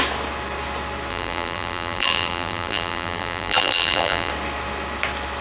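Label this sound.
hand tools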